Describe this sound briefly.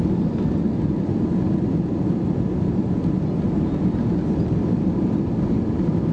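Cabin noise of an Airbus A319-132 at takeoff thrust, heard from a seat beside the wing: its IAE V2500 engines make a loud, steady rumble with a faint thin whine, through the takeoff roll and into the climb.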